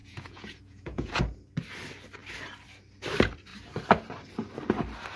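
Cardboard box being opened and its packaging handled by hand: card rustling and scraping, with a few sharp knocks and clicks.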